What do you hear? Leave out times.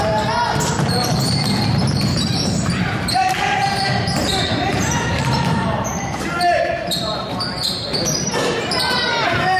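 A basketball being dribbled on a hardwood gym floor during live play, with indistinct shouting from players and spectators in the gym.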